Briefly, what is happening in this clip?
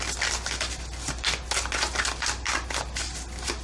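A deck of tarot cards being shuffled by hand: a long, fast run of faint card clicks and flicks.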